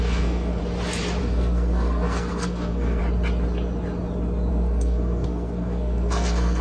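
Soft scrapes and light clicks of a plastic fork and fingers picking food from a plastic takeout container, over a steady low hum.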